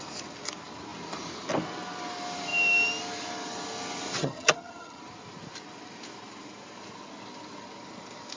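Electric window motor in a Chevrolet hatchback's front passenger door, running for about three seconds as the glass moves, then a sharp click as it stops.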